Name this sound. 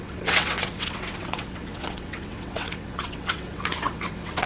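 wrapping paper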